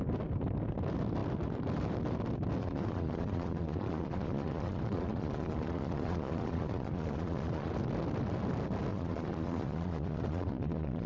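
Wind buffeting the microphone, a loud, steady rush strongest in the low end.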